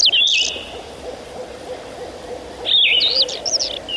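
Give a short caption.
A small songbird singing.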